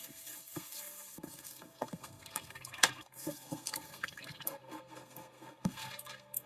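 Cooked noodles being rinsed under a running kitchen tap: water splashing in a sink, with scattered knocks and clatter of a plastic tray and metal strainer against the sink.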